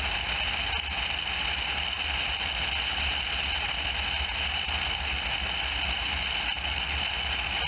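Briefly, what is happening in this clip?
Loud, steady wind rushing over an externally mounted camera on a small high-wing airplane in level flight, with the plane's engine droning underneath.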